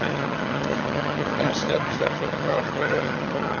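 Distant voices on a football practice field: a quick run of short shouted calls in the second half.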